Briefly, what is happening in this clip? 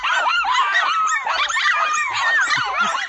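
Several dogs barking and yelping at once, high-pitched and overlapping almost without a break: a pack of dogs baying at a cornered lizard.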